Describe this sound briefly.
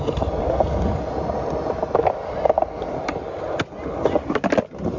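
Skateboard wheels rolling on smooth concrete, a steady rumble broken by sharp clacks of the board and trucks.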